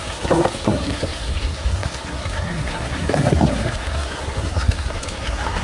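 Raw potato slices dropped by hand into simmering meat broth in a cast-iron kazan: a few bunches of splashes and plops, over a steady low rumble.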